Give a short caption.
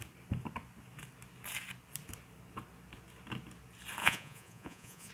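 Adhesive tape being peeled off fabric held in an embroidery machine hoop, with fabric rustling: a series of short rips and crinkles.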